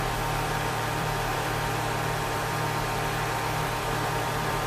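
Steady low hum with a faint hiss: background room tone, with no distinct sounds.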